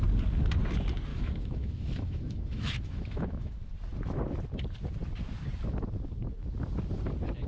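Strong wind buffeting the microphone in a low, steady rumble over choppy open water.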